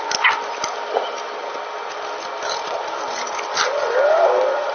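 Old gasket material being scraped and picked off a car's exhaust flange by hand: soft rubbing and scraping with a few sharp clicks, the loudest about half a second in and again near four seconds.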